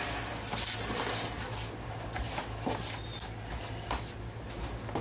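Snapping-turtle meat being dredged by hand in flour in a plastic tub: soft rustling and patting, with a few light ticks against the plastic, over a low steady hum.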